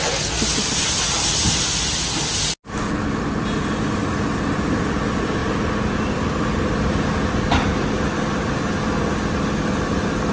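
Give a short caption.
Car wash equipment.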